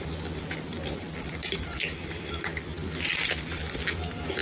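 Crisp thin-crust pizza crunching as it is bitten and chewed, a few sharp separate crunches.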